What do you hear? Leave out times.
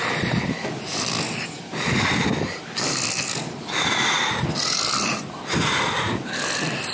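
A person snoring loudly.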